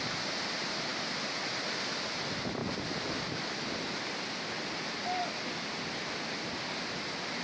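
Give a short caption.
Waterfall rushing steadily, heard up close in its spray.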